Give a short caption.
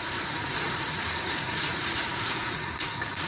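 Sliced red onions frying in oil in a steel pot.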